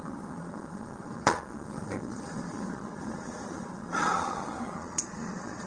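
Hands handling the heater kit's fuel line and small fittings: one sharp click about one and a half seconds in, a short scraping rustle a little after halfway, and a small click soon after, over a steady low hum.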